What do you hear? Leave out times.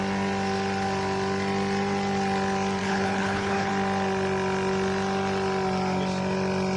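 Off-road 4x4 engine held at high revs, a loud, steady droning pitch as the vehicle churns through deep mud.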